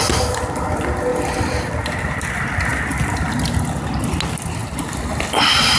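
The last of distant diesel locomotive horns dies away at the start, leaving a low rumble. Wind buffets the microphone, with a sudden louder rush of wind noise near the end.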